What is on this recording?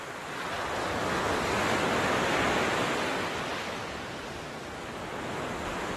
Soundscapes > Nature
Calella beach, waves